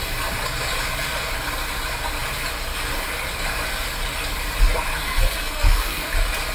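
Steady rushing noise of an ocean-waves sound recording, with a few dull low thumps between about four and a half and six and a half seconds in.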